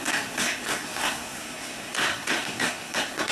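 Tarot cards being handled: about nine light, sharp clicks and snaps of stiff cardstock, the loudest near two seconds in.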